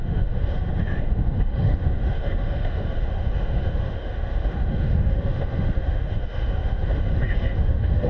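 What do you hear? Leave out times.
Wind buffeting the microphone over the rumble of a bicycle rolling along a snowy path, with faint short squeaks now and then.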